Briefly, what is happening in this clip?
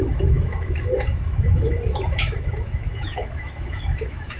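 Rain dripping: scattered faint drips and ticks of water over a low, steady rumble.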